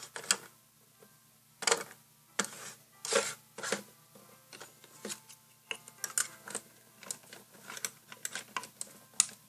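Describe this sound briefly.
Small plastic toy food pieces clinking against a little metal tin as they are dropped in and the tin is handled: light clicks and rattles at irregular intervals.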